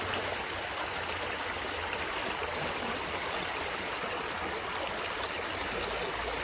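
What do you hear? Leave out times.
A shallow, rocky creek flowing over and between stones, giving a steady, unbroken rushing and burbling of water.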